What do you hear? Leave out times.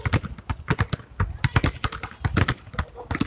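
Several basketballs dribbled at once on an asphalt court.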